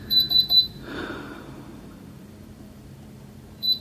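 Diamond Selector II tester beeping in rapid pulses of a high-pitched tone, two short runs in the first second and again near the end, as its probe touches the ring's stones: the beep of a positive diamond reading.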